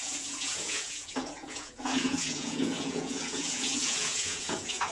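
Water running and splashing as a small child is wet down by hand during a bath.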